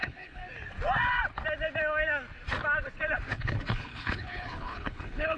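Rafters yelling and whooping in drawn-out, wavering calls while shooting white-water rapids, over the steady rush and splash of the river against the inflatable raft.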